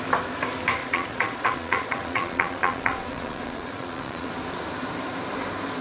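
Wooden spatula knocking against a stainless steel wok about a dozen times, roughly four a second, while scrambling egg, the metal ringing briefly with each stroke. Egg sizzling steadily in the wok over high heat underneath, and alone once the stirring stops just after two and a half seconds in.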